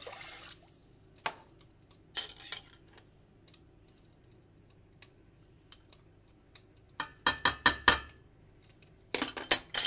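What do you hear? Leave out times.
Crockery knocking against a stainless steel pot as salt and turmeric are tipped from a small plate into water: scattered clicks.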